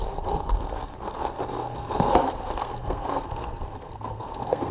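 Scraping and rattling handling noises on a bass boat's deck, over a low steady hum.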